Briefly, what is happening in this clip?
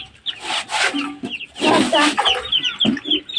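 Chicks peeping rapidly in quick high chirps and a hen clucking, with cassava pieces knocking and water sloshing in a basin as they are washed.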